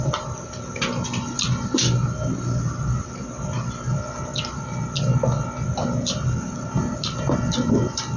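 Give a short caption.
Eating sweet corn on the cob: scattered crisp clicks and crunches of chewing.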